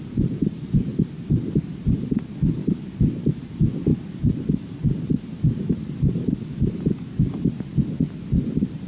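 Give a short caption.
Heartbeat of a 17-year-old girl: a steady, regular run of low thuds.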